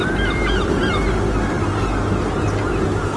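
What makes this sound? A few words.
birds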